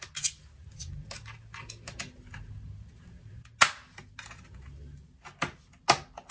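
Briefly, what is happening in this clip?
Plastic base cover of an HP Envy x360 laptop being prised off, its clips snapping loose one at a time in sharp, irregular clicks.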